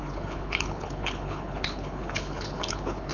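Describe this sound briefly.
Close-up eating sounds: mouth chewing and smacking on a fried potato fritter and water-soaked fermented rice (panta bhat), with many short wet clicks and squelches throughout. Fingers also squish and scoop the rice in water in a steel plate, over a steady low hum.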